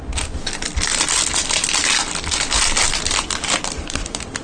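Clear plastic wrapper of a trading-card pack being torn open and crinkled by hand: a run of crackles that thins out near the end.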